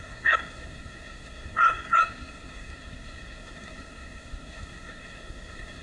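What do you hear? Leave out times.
Dog barking.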